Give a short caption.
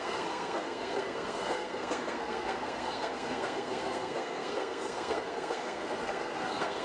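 Kawasaki R143 subway train pulling out and running past alongside the platform, its wheels clacking over the rail joints.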